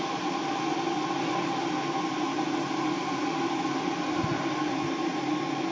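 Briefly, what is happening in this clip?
Motor drive of a homemade orrery running, turning the planet arms: a steady whirring hum with a few held tones over a hiss.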